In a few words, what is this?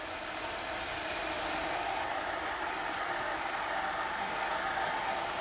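water flow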